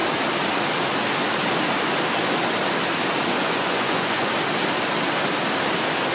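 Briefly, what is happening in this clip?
Small waterfall: water pouring steadily over rock ledges, an even rushing noise that does not change.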